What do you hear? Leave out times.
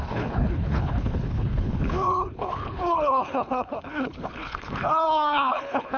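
Wind rushing over the microphone and tyre rumble from a mountain bike riding fast down a dirt trail.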